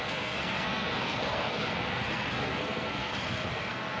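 Steady jet aircraft engine noise, a constant rush with a faint high whine held on one pitch.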